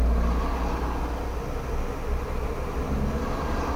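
Steady low rumble of a car idling while stopped in traffic, heard from inside the cabin.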